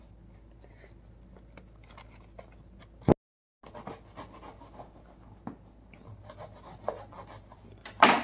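Packaging of a cardboard mystery box being handled and opened: faint rubbing and scratching, a sharp click a little over three seconds in, and a louder rustle near the end. The sound cuts out completely for a moment just after the click.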